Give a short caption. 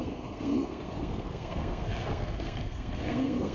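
Dirt bike engine running and revving up and down with the throttle while riding a rough trail, heard up close from the rider's helmet camera.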